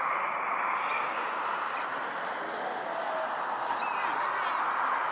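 Steady outdoor background murmur from a sports field, with a few short, faint, distant calls or shouts.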